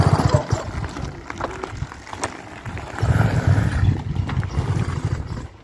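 An 80cc two-stroke bicycle engine kit firing in two short, rapid bursts of about a second each, one just under half a second in and one around three and a half seconds in.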